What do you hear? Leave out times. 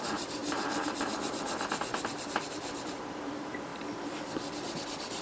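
A greenware file scraping faintly against the inside rim of an unfired clay cup, in quick repeated strokes that smooth rough edges off the greenware.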